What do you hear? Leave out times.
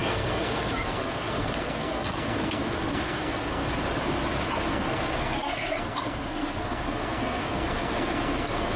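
Inside a moving Force Motors AC bus: a steady rumble of engine and road noise, with a few short clicks and rattles.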